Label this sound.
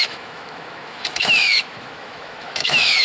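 nail gun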